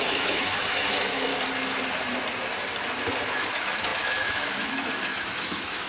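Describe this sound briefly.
HO scale model train running along the layout track.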